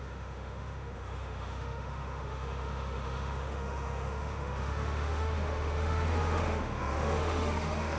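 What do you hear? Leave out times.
Sonalika 42 DI RX tractor's diesel engine running under load as it hauls a trailer full of soil.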